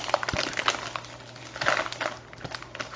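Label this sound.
chip bag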